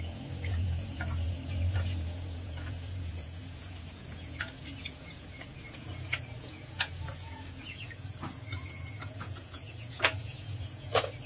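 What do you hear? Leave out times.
Shrimp crackers frying in hot oil in a metal wok, with chopsticks clicking and scraping against the pan.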